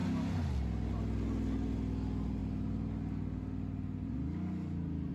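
Aston Martin Vantage GT3 race car's twin-turbo V8 running at low revs as the car rolls slowly past. There is a short rise in revs right at the start and another near the end.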